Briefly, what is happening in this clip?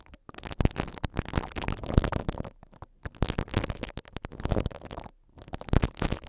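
Silicone bristle ear-pick brushes rubbing and twisting against the mesh grilles of a stereo microphone's two capsules. Close, crackly scratching comes in uneven strokes with short pauses between them.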